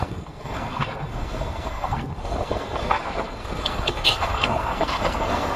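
Wind buffeting the microphone: a dense, continuous low rumble broken by crackling gusts.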